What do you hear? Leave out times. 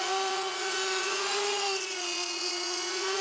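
A power tool's electric motor whining steadily, its pitch sagging and recovering as it works into wood.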